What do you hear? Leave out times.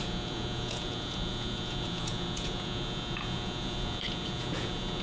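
Irregular, sharp metallic clicks and clinks as valve springs are pried and pulled out of the valve chamber of a Ford Model A four-cylinder flathead engine block with a screwdriver, over a steady background hum.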